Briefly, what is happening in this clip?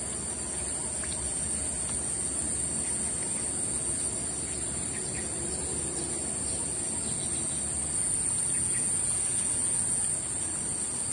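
A chorus of insects chirring in a steady, high-pitched drone that does not let up.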